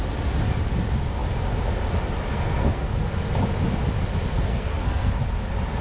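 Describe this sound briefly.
Steady low rumble of a car driving along a street: road and engine noise, with wind on the microphone.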